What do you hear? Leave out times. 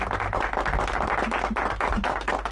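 Audience applauding, a steady dense clapping.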